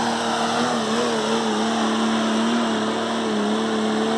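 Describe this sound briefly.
Pro Stock diesel Dodge Ram pickup engine at full throttle under load as it pulls a sled.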